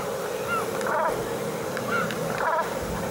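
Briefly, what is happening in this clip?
Birds calling: a scatter of short calls.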